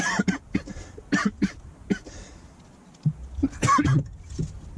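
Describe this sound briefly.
Small metal parts of a Zenith 30IZ carburettor clinking, tapping and scraping against each other and the metal bench as it is taken apart by hand, in scattered clicks and knocks.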